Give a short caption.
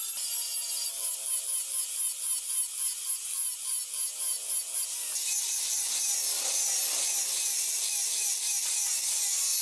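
Electric angle grinder with an abrasive disc grinding the spring-steel blade of a machete.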